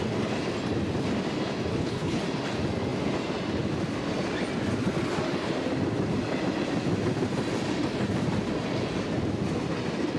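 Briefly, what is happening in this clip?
A train of tank cars rolls past close by, with loud wheel clatter on the rail joints.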